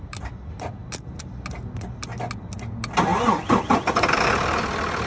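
A run of irregular sharp clicks. About two and a half seconds in, a loud engine noise starts with a wavering pitch, then carries on steadily.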